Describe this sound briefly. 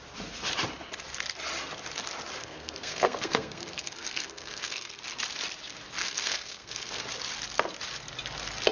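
Plastic wrap and cardboard packing crinkling and rustling in irregular crackles as a glass pot lid is unwrapped and lifted out of its box.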